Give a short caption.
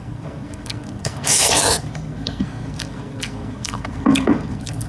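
Metal fork stirring saucy instant noodles in a ceramic bowl.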